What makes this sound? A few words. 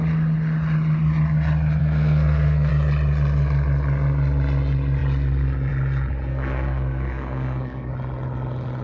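aircraft engine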